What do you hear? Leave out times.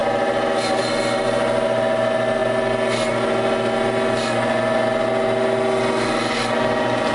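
1935 Gallmeyer & Livingston No. 35 surface grinder grinding the steel face of an anvil.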